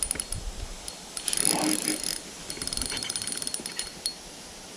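Sienna spinning reel clicking in three quick runs of rapid ticks while a big hooked gar is being fought on the line.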